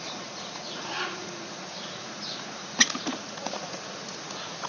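Ring-tailed lemurs giving a couple of faint short calls, then a sharp click about three seconds in followed by a few softer clicks.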